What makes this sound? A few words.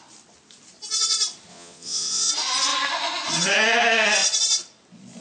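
sheep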